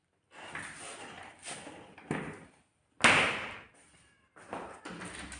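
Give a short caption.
Irregular knocking and rustling noises.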